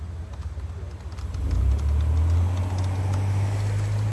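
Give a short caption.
Road traffic going by.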